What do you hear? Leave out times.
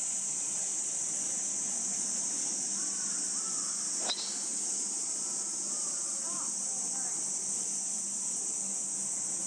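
A steady, high-pitched chorus of summer insects shrilling without a break.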